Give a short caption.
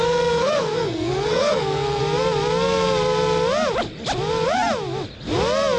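Racing quadcopter's brushless motors and propellers whining, heard close up from the onboard camera.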